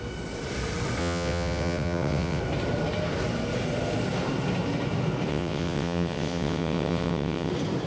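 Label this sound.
electric train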